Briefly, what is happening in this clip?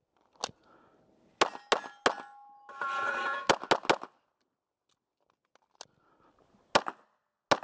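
Pistol fired rapidly in strings during a practical-shooting stage.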